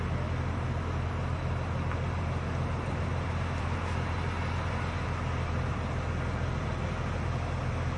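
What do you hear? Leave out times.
A motor running at a constant speed: a steady low hum that does not change pitch, with a rushing noise over it.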